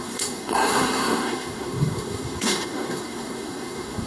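Leatherman multi-tool being handled: two sharp metal clicks about two seconds apart, the second louder, with a short scraping rustle soon after the first.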